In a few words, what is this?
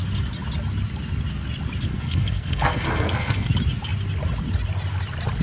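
wading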